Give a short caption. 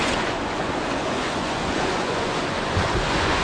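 Whitewater rapids of a flooded river rushing in a steady, dense wash of water noise, with wind noise on the microphone.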